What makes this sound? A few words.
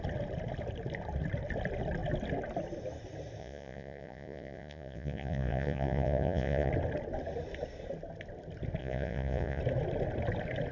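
water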